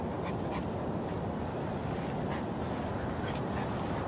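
An Old English Sheepdog panting as it walks on a head-collar leash, over a steady low rumble of outdoor noise on the microphone.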